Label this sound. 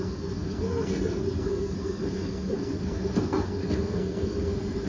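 machine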